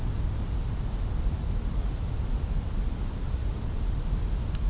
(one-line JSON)
{"title": "Landschaftspark Johannisthal, Berlin, Germany - Noise pollution at Landschaftspark Johannisthal", "date": "2021-11-28 13:30:00", "description": "Sitting in the meadow with microphone facing to the park. Listing to birds left and right seemingly undisturbed by noise pollution.\nRecorder: Tascam DR-05", "latitude": "52.44", "longitude": "13.52", "altitude": "32", "timezone": "Europe/Berlin"}